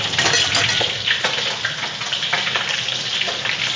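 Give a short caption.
Pieces of sea fish frying in hot cooking oil in a wok.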